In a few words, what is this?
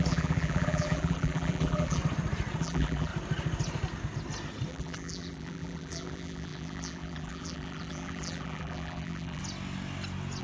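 engine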